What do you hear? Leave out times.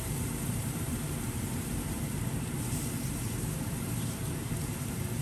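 Meatballs frying in a takoyaki pan: a steady sizzle over a continuous low rumble.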